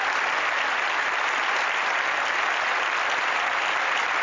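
A large crowd applauding steadily.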